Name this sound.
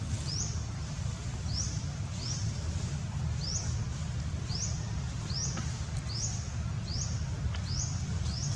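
animal call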